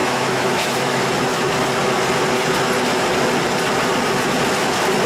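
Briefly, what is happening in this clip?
MXJ218 sawdust log making machine (wood crusher) running under load, crushing wood into sawdust: a loud, steady mechanical drone with a continuous rushing noise and a steady hum.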